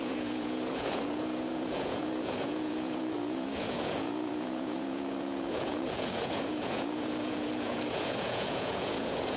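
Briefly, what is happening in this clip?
Honda CRF450 single-cylinder four-stroke dirt bike engine under way in sand, revving up and down over and over as the rider works the throttle and gears. Wind rushes over the microphone throughout.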